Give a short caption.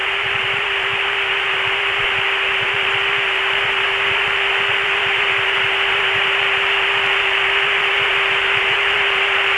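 Steady hiss of static on a military jet's cockpit audio recording, with a single steady hum under it.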